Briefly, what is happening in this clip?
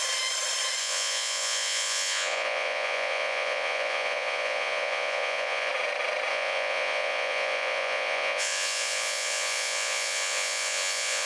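Electric tipping motor of an RC tipper trailer running as the tipper body lifts.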